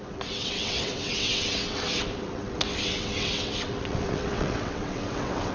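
Chalk drawing on a blackboard: two long, hissing strokes of about a second and a half each in the first four seconds, then fainter, shorter strokes as the ellipses are finished.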